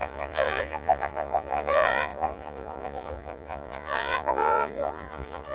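Rooster clucking: a few short calls spaced through the clip, over the murmur of a crowd.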